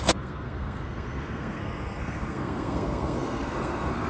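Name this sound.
traffic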